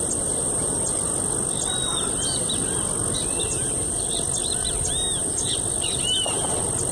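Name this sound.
insects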